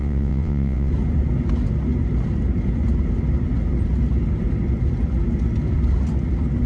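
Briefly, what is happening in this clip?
Boeing 737-800 cabin noise from a window seat over the wing: a loud, steady low rumble of its CFM56-7B engines and wheels as it rolls slowly along the wet runway after landing, with a faint steady whine above it.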